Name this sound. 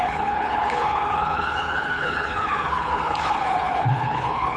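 siren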